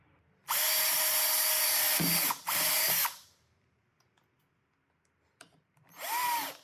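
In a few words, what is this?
electric drill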